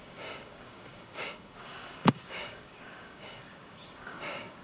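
Two people breathing hard, out of breath after playing tennis, with heavy breaths about once a second. A single sharp click a little over one and a half seconds in is the loudest sound. A short rising chirp comes near the end, and about a second before the end everything drops to a faint steady hum.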